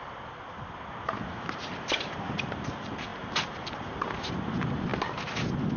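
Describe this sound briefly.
Tennis ball pops in play: a string of short, sharp hits of the ball bouncing on the hard court and coming off the racket strings, two of them much louder than the rest.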